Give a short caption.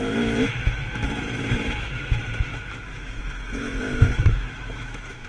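Enduro motorcycle engine being ridden hard over a rough forest trail, its pitch rising and falling as the throttle is opened and closed, with frequent low thumps.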